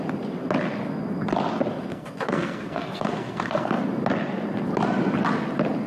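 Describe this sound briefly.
Padel balls being struck with paddles and bouncing on the court.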